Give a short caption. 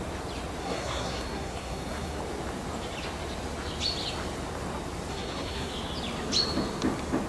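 Sparrows chirping: short, scattered high chirps throughout.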